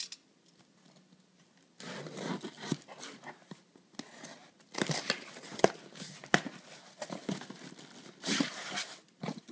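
Cardboard shipping box being opened by hand: packing tape cut and torn off, and cardboard flaps rustling and scraping in bursts with sharp clicks, starting about one and a half seconds in.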